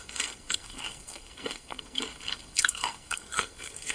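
Close-miked chewing of crispy fried chicken coated in honey and hot sauce, with irregular crunches of the breading.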